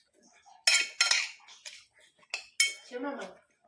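Metal spoon clinking and scraping against a ceramic bowl while eating, a few sharp clinks: two about a second in and two more near three seconds.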